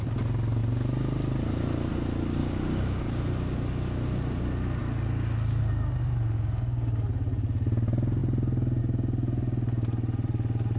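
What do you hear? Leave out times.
2004 Honda Recon ES 250 ATV's single-cylinder four-stroke engine running steadily as the quad is ridden along a trail.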